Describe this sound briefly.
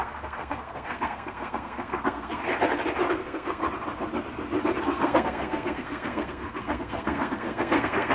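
Steam-hauled train running past.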